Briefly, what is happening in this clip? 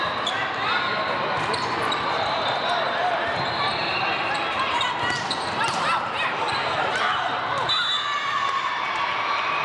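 A volleyball being served, passed and hit during a rally, with sharp ball impacts amid players' and spectators' voices and short high squeaks, echoing in a large gym.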